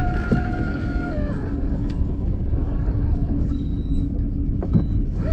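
Wind rumbling on the microphone, with a faint steady hum from the kayak's bow-mounted electric trolling motor.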